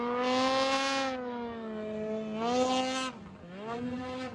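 Ski-Doo 600 RS snowmobile's two-stroke engine held at high revs while the sled skims across open water, with a hiss of spray from the track as it passes close. The engine pitch dips briefly twice near the end as the throttle eases.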